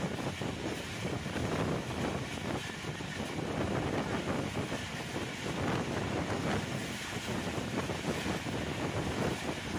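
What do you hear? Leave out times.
Passenger train's wheels running at speed over the track, heard at an open coach window: a steady rush of rail and wind noise with irregular clacks as the wheels cross rail joints.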